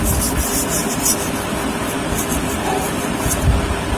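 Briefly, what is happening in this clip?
Toothbrush bristles scrubbing a wet metal laptop heatsink, scratchy brushing strokes coming in short runs.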